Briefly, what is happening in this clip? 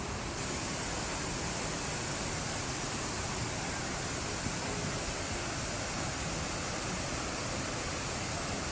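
Gundichaghagi waterfall on the Musala river pouring down in full flow: a loud, steady, unbroken rush of falling water.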